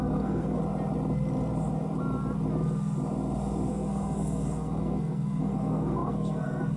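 Steady low drone of a dive boat's engine machinery, with faint wavering voices over it.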